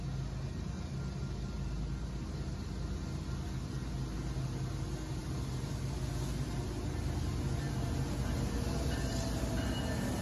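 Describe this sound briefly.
Diesel-hauled freight train approaching, the locomotive's engine rumble growing louder as it nears.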